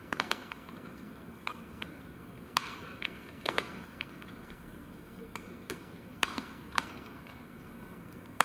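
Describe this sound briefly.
Baseballs smacking into leather gloves during a game of catch.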